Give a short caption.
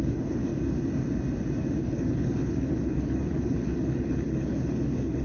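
Jet airliner cabin noise in cruise flight: the steady low rumble of the engines and airflow heard from a window seat.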